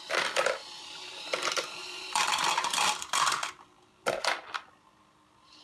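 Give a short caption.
Ice cubes clattering out of a motor-driven drum hopper's chute into a plastic cup in four bursts, over the steady hum of the hopper's motor. After a short pause, a motor hums steadily again.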